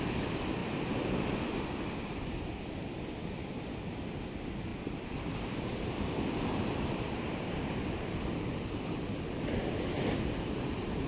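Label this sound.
ocean waves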